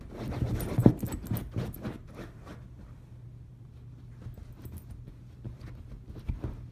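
Small schnauzer moving about and shaking on a sofa: a couple of seconds of quick rustling and clicking with its collar tag jingling, then a few scattered clicks over a low steady hum.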